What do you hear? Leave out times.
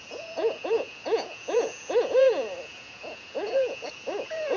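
An owl hooting in a rapid series of short calls, in quick clusters.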